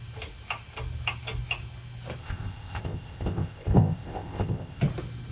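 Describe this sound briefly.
A Hunter Original ceiling fan's PSC oil-bath motor running with a steady low hum. A scatter of light clicks and knocks runs over it.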